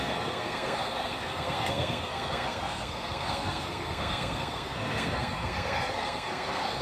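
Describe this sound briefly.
A level-crossing warning bell dings in a repeating pattern.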